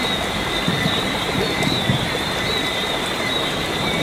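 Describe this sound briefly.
Steady outdoor animal chorus: a continuous high, wavering trill with a fainter lower steady tone, over an even hiss.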